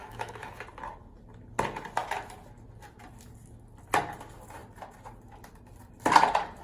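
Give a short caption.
A cardboard pregnancy-test box being handled and opened by hand.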